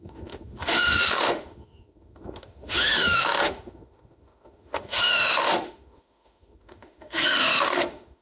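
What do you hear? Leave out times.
DeWalt cordless drill/driver driving screws into wooden boards.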